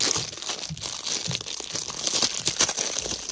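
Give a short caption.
Clear plastic wrapping crinkling and tearing as it is pulled open by hand, in an irregular run of crackles and rustles.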